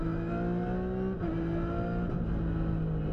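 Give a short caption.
Porsche 997 GT3 rally car's flat-six engine heard from inside the cabin under hard driving.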